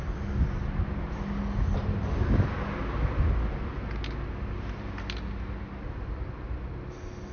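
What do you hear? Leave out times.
Street traffic.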